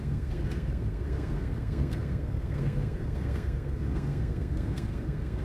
Soundscapes > Indoors
Dishwasher running in the evening. It’s a Bosch dishwasher full of plates and stuff.
water, Dishwasher, wash, washing, washer, machine